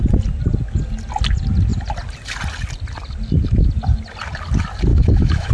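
Hands groping and splashing in shallow muddy water and soft mud: irregular sloshing and squelching strokes, louder and busier in the last two seconds.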